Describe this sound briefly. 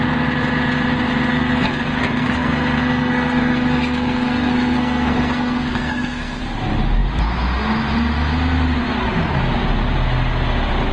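Peterbilt 320 refuse truck's diesel engine running steadily.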